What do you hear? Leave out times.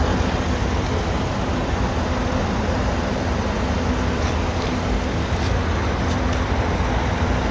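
Mercedes-AMG C43's twin-turbo V6 idling steadily, heard from inside the cabin as an even low hum.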